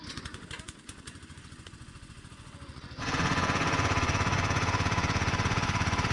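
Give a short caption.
Small single-cylinder petrol engine driving a water pump, running steadily while water gushes out of its outlet pipe.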